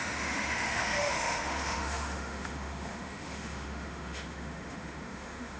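Water sloshing and lapping as several children shift about on a rubber inner tube in a river, over a steady low rumble.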